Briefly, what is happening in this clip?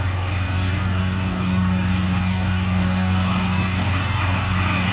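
Farm tractor pulling a mower-conditioner through a hay field.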